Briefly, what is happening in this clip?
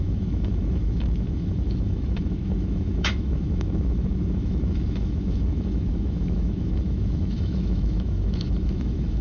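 Steady, loud low rumble inside the cabin of a Boeing 737-300 on landing approach: engine and airflow noise through the fuselage. A few sharp clicks break through.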